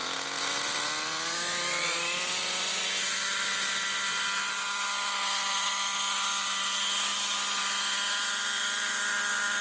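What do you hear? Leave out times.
Nitro glow engine and rotor head of a Rave ENV 90 RC helicopter spooling up.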